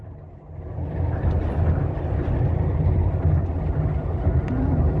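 Tokyo Monorail train running, heard from inside the car: a steady low rumble that grows louder about a second in.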